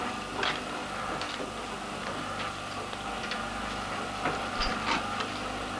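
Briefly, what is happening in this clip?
Steady hum from a home kidney dialysis machine being set up, with a few scattered light clicks as its knobs, tubing and fittings are handled.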